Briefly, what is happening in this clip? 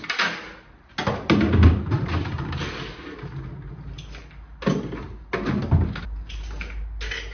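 Horse feed being scooped out of a plastic barrel into a plastic feed bowl: irregular rustling, knocks and clatters of plastic handling.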